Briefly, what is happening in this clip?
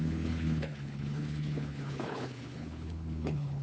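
Jeep Gladiator's engine running steadily under load while crawling up rock, its note easing off and coming back a couple of times. A couple of sharp knocks are heard over it.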